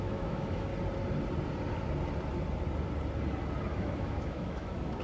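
Steady low background rumble, with a few faint clicks near the end.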